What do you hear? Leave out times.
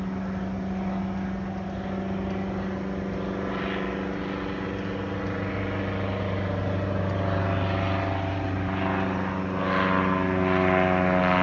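Single-engine floatplane's propeller engine droning steadily as it flies past, its pitch slowly sliding as the plane passes and banks.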